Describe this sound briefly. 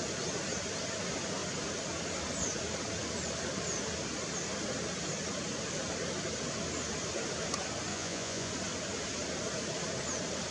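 Steady, even rushing outdoor noise, with faint short high chirps now and then.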